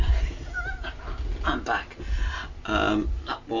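Low bumps and thumps of a man moving back onto an organ bench at the start, followed by his indistinct talking.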